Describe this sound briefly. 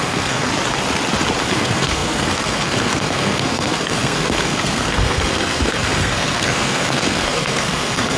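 Steady rain falling: an even hiss with scattered sharp drop taps.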